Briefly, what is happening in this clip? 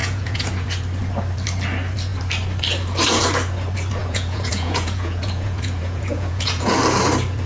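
Someone eating quietly.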